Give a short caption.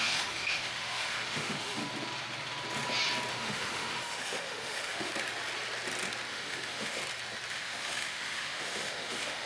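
Märklin model train running along the layout's track: a steady rattle with many small clicks as the wheels run over rail joints and points.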